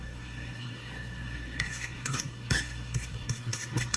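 A metal fork clinks and scrapes against a stainless steel frying pan as it pushes a pat of butter around in melted butter and oil. The quick, irregular taps start about two seconds in, over a steady low hum.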